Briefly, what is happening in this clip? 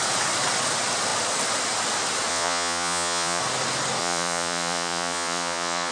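Soča river water rushing steadily, an unbroken hiss-like roar of flowing water with no change in level.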